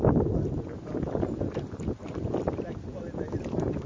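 Wind buffeting a phone's microphone out on open water: an uneven, rumbling noise, loudest in the first second.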